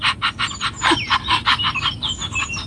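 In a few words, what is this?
panting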